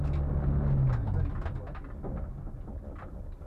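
Rally car engine running, then cutting out about a second in, its pitch lifting briefly just before it stops; after that only a low rumble with faint clicks and knocks. The crew blame the cut-out on a faulty battery master switch.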